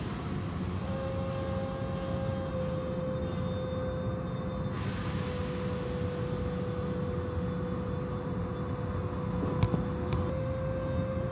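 Car wash machinery running: a steady mechanical hum with a constant whine, and two short sharp clicks about nine and a half and ten seconds in.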